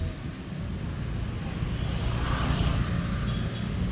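Road traffic: motor vehicles running along the street as a steady low rumble, with a louder pass around the middle.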